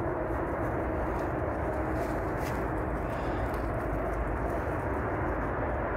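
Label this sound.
background noise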